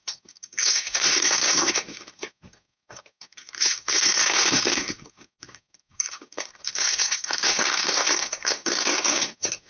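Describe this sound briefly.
Foil wrappers of trading-card packs being torn open and crinkled, one pack after another.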